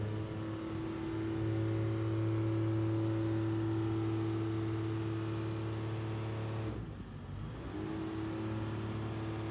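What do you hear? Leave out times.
Engine driving the hydraulics of a Hammar side-loader crane as it lifts a shipping container onto the trailer.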